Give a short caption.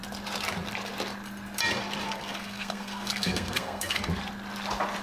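Metal ladle clinking and scraping in a large metal pot of crab curry, with crab shells knocking against the pot and a steel bowl. Irregular clatters come throughout over a steady low hum.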